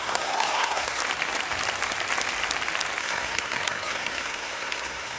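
Audience applauding, with one voice shouting a short rising-and-falling whoop about half a second in.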